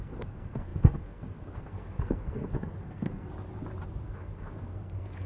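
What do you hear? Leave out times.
Noise aboard a small boat: wind on the microphone and water against the hull over a steady low hum.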